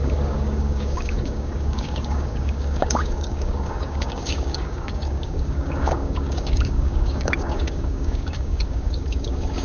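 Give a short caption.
Lake water bubbling and gurgling at the shoreline, with many small irregular pops and splashes over a steady low rumble.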